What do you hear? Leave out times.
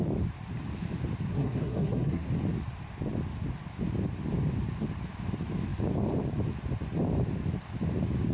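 Wind buffeting the microphone.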